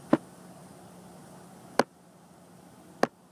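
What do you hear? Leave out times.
Three sharp clicks.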